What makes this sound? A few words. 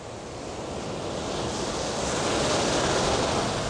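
surf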